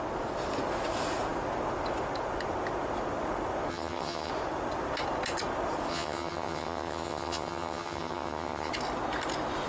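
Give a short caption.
Small sharp plastic clicks as fingers prise the removable moulded coal load out of a model locomotive's tender.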